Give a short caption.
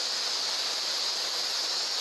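Mountain river water rushing over rocks: a steady rushing noise with an even high hiss on top.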